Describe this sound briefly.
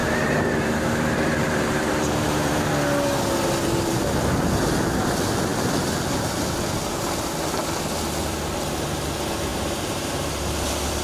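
Speedboat outboard motors running at speed over a steady rush of wind and water.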